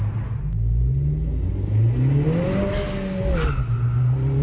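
2020 Honda Civic Si's turbocharged 1.5-litre four-cylinder, with aftermarket catback exhaust and cold-air intake, heard from inside the cabin, revving up under acceleration twice. The revs climb and then drop sharply near the middle with a short burst of noise, and climb again near the end.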